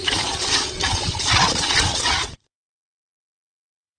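Milk squirting from a cow's teats into a plastic bucket during hand milking, in rhythmic hissing spurts about two or three a second. A little over halfway through, the sound cuts off suddenly to complete silence.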